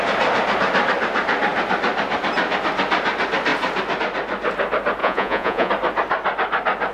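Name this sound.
steam train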